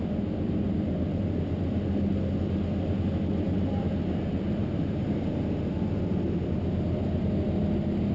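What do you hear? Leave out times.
Heavy diesel construction machinery running steadily.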